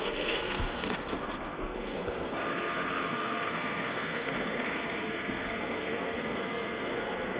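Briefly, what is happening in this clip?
Electric motor and gear drive of a 1/12-scale MN-86KS G500 RC crawler whining steadily as it drives.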